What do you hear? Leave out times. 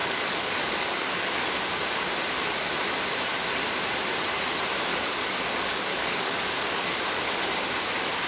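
Heavy rain pouring down steadily, a dense, unbroken hiss of a downpour.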